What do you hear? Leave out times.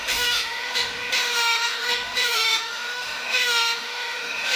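Handheld electric power plane planing wooden hull planking.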